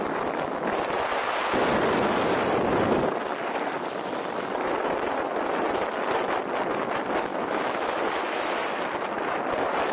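Skis sliding and scraping over groomed snow, with wind buffeting the microphone. A stronger gust about two to three seconds in.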